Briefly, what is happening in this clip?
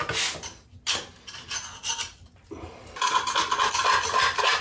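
Hand scraping and scrubbing on a tile floor around a cast iron toilet flange, clearing old wax and silicone sealant: repeated rubbing strokes in several separate stretches that stop abruptly between them, quick and regular in the later stretch.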